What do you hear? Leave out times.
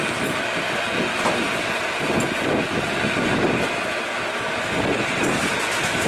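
A Powell & Hyde cable car rolling slowly past on its rails.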